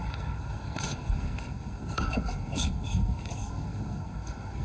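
A few faint clicks and light knocks as a metal diesel engine piston is turned and handled on a tabletop, the two sharpest about one and two seconds in.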